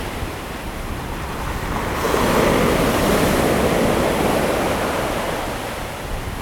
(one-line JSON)
{"title": "大鳥村, Dawu Township - sound of the waves", "date": "2014-09-05 16:51:00", "description": "Sound of the waves, In the beach, The weather is very hot\nZoom H2n MS +XY", "latitude": "22.41", "longitude": "120.92", "timezone": "Asia/Taipei"}